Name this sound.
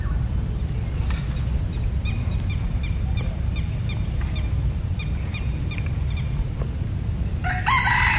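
rooster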